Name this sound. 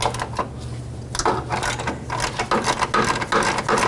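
ratchet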